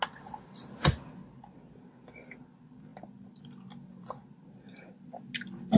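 Soft chewing and mouth sounds of eating ice cream, with a few faint clicks from a plastic spoon and plastic cup. A brief louder low sound comes near the end.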